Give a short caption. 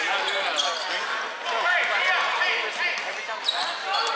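Basketball being dribbled on a hardwood gym floor, with sharp bounces, over steady crowd chatter in a large gymnasium.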